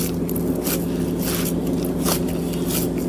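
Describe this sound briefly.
Gloved hands pressing and patting raw ground-beef meatloaf mixture into a metal loaf pan: faint soft squishes and scattered small clicks. A steady low hum runs under it.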